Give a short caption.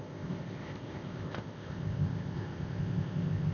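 Car engine and road noise heard from inside the cabin while driving.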